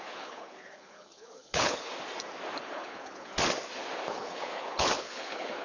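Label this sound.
shotgun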